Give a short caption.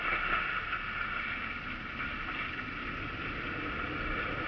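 Controlled demolition of a 1,350-foot LORAN radio tower: a muffled, distant rumble as the tower comes down, heard through a GoPro's sealed case.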